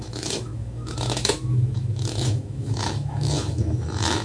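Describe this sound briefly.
Green plastic comb's teeth scratching against a microphone head: a steady run of irregular dry clicks and scrapes over a steady low hum.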